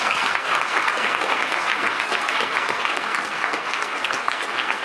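Audience applauding; the clapping starts abruptly and holds at a steady level.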